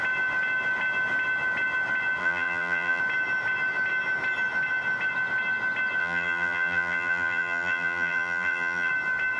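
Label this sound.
crossing bell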